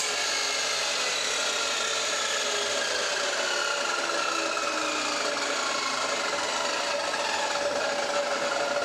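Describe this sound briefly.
Abrasive chop saw cutting galvanized steel flat bar, a gritty grinding with a whine that slowly falls in pitch as the wheel works through the metal.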